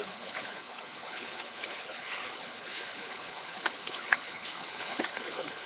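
Steady, high-pitched chorus of insects shrilling without a break, with a few faint brief ticks.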